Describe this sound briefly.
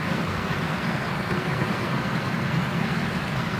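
HO scale model goods train running along the track: the Auscision X34 and Austrains T387 model locomotives' motors whirring and the wagons' wheels rolling over the rails.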